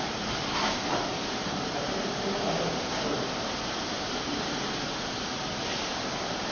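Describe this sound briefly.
Steady rushing noise of ocean surf and wind, with a few brief low bumps.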